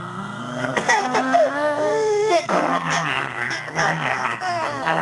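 A baby boy laughing hard at his father's play: a drawn-out rising vocal sound in the first half, then quick, choppy bursts of laughter from about halfway through.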